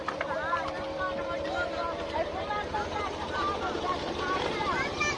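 A small boat's engine running with a steady drone, under indistinct voices.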